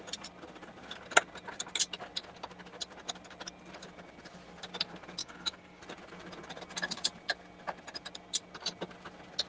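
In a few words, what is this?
nut driver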